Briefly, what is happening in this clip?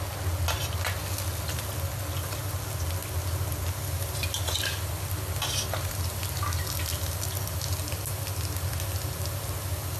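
Butterflied sun-dried snakeskin gourami deep-frying in a pot of hot oil, sizzling and crackling steadily with a few sharper clicks and pops.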